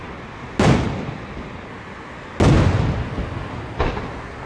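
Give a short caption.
Coloured aerial firework shells from the 12th May Fireworks Factory bursting one after another.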